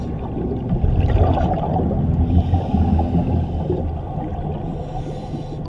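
Muffled underwater sound of scuba breathing: a diver's exhaled bubbles gurgling, swelling about a second in and easing off toward the end.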